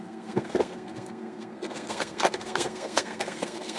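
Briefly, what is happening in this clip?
Padded paper mailer and its packing being opened by hand: bubble wrap and clear plastic bags crinkling and rustling, with scattered clicks and scrapes. A steady low hum runs underneath.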